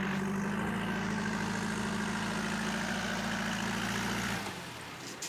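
Diesel engine of a JCB backhoe loader running with a steady low drone, which drops away about three-quarters of the way through, leaving a quieter rumble.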